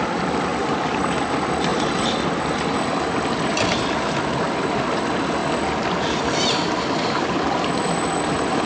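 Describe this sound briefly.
Shallow stream water running over rocks, a steady rushing, with a few sharp clicks or knocks scattered through it.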